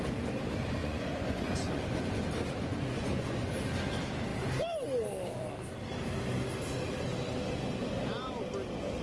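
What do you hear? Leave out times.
Double-stack intermodal container train rolling past, its well cars making a steady wheel-and-rail noise with a few brief dips.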